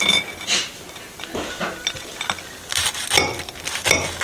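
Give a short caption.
Kitchen dishes clinking: a ceramic plate and metal utensils knocking on a stone countertop in a run of sharp, ringing clinks.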